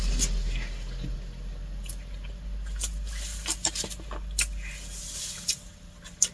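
A person chewing food close to the microphone, with irregular soft mouth clicks while eating stir-fried pork with rice. A steady low hum runs underneath.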